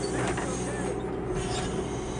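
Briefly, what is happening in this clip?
Turbo diesel engine of a John Deere 310SE backhoe loader running under working load, its note shifting as the backhoe digs and pries at a large tree stump. A few sharp knocks come through.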